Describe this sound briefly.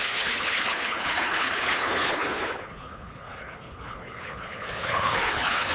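JetsMunt M210 gas turbine of a 1/5-scale RC model Dassault Rafale jet flying.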